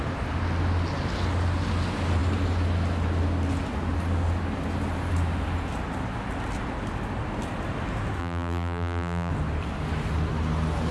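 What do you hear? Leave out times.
Steady city road traffic noise, a continuous low rumble with a hiss over it.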